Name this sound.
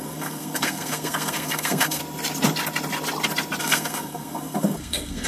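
footsteps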